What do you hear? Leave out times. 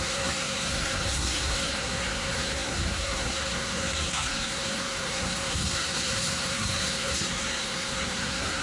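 Vacuum running steadily with a constant whine as its hose sucks at the opening of an underground yellow jacket nest, with occasional knocks and clicks.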